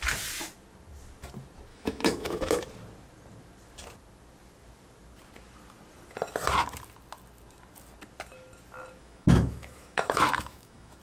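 Food-preparation handling noises: about half a dozen short rustling and scraping bursts, with one sharp knock about nine and a half seconds in that is the loudest sound.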